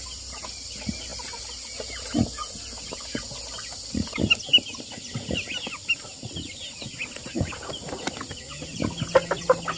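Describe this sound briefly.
Chickens clucking.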